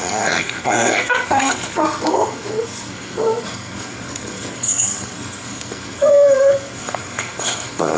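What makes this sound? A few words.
dog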